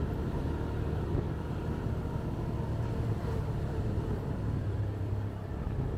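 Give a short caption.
Motorcycle engine running steadily while riding, a low rumble with road noise.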